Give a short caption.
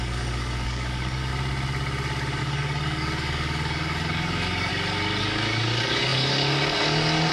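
Mercedes-Benz OM616 2.4-litre four-cylinder diesel idling.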